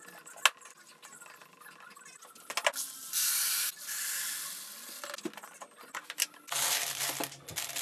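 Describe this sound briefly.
Dried corn kernels and small pasta being poured into clear plastic storage containers: a hissing, rattling pour of many small hard pieces, in three spells, with scattered clicks and knocks from the containers being handled.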